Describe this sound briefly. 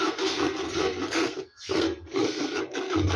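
A spoon scraping and rubbing round a fine steel-mesh strainer, working wet ground mustard paste through the mesh. The rasping comes in three long stretches.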